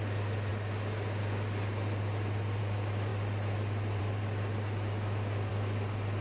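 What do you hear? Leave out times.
Inside a C-130 Hercules cargo hold in flight with the rear ramp open: the steady loud drone of its four turboprop engines mixed with rushing air.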